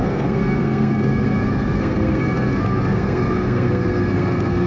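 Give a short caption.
Cabin noise of a Boeing 737-400 rolling and slowing on the runway after landing, its CFM56 engines at low power with a low hum slowly falling in pitch.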